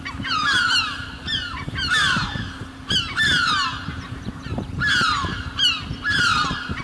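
Birds calling again and again, one to two cries a second, each cry falling in pitch, several overlapping, over a steady low hum.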